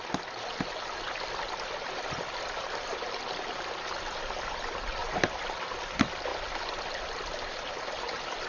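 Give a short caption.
Small, shallow desert creek trickling steadily over rocks.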